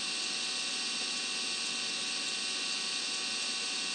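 Steady hiss with a faint electrical hum, unchanging throughout: the background noise of the narration recording, with no other sound.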